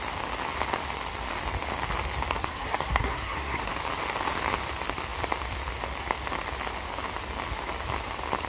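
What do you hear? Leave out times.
Heavy rain falling steadily, a dense patter of drops on an umbrella overhead and on the surrounding leaves.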